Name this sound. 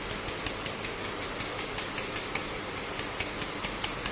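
sieve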